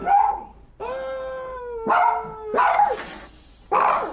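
Small white dog howling: long held whining notes that sag slightly in pitch, then louder, rougher cries about two, three and four seconds in.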